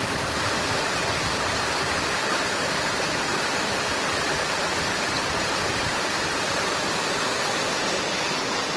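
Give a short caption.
A rocky stream flowing: a steady, even wash of running water.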